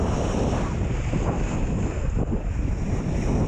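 Loud wind noise buffeting the microphone over water splashing and rushing past a kitesurfing surfboard, a steady dense rush with no distinct events.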